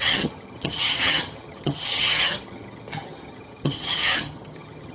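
Wire brush dragged through yucca leaf fibres on a wooden board, scraping the leaf flesh off the fibres: four rasping strokes.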